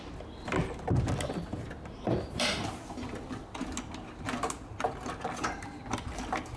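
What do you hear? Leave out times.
A wooden bird-training box's door being pushed shut and its metal toggle latches fastened by hand: a run of clicks and knocks.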